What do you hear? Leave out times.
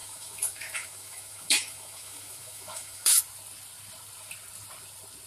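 A steel spoon tapping eggshells to crack them open.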